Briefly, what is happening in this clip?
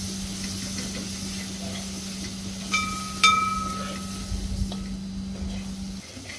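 Spoon stirring a thick onion-tomato masala in a pot.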